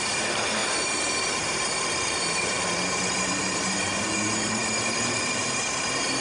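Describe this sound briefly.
Homemade propane burner running under a stockpot of water, its gas jet giving a steady high-pitched hiss.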